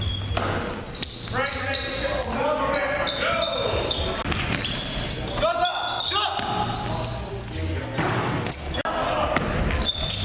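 Basketball game play in an echoing gym: a basketball dribbling on the hardwood floor, with players' voices calling out on court.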